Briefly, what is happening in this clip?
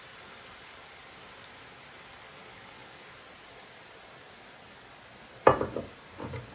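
Hot frying pan sizzling with a steady hiss that slowly dies away as sauce settles over spaghetti and mussels.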